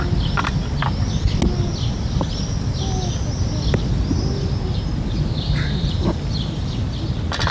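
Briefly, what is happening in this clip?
A continuous chorus of many birds chirping, with scattered sharp clicks.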